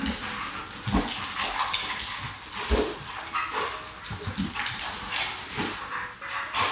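Two dogs, a Weimaraner and a small dog, play-fighting on a couch: short dog vocalisations over irregular thumps and scuffling.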